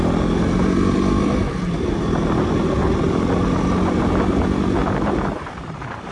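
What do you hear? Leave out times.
Motorcycle engine running while riding, its pitch rising and falling as it revs up and eases off.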